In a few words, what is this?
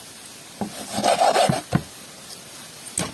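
knife cutting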